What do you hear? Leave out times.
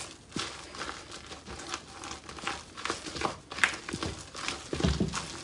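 A spatula folding whipped topping into a pudding and cream-cheese mixture in a bowl: faint, scattered scraping, squishing and clicking.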